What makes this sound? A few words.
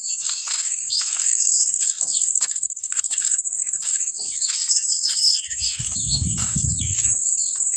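insects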